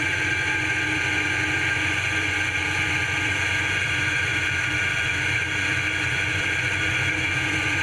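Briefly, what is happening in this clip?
Homemade band sawmill, driven by a 24 hp Kohler lawn-mower engine, running steadily under load as its new blade cuts through a dry locust board. A steady high whine sits over the engine note.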